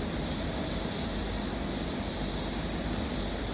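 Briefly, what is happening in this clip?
A steady low mechanical hum with a constant tone in it, unchanging throughout, with a few faint light clicks.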